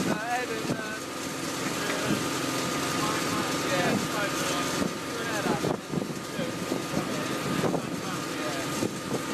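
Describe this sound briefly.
John Deere 2030 tractor engine running steadily as it tows a trailer along the road, with wind buffeting the microphone and people talking.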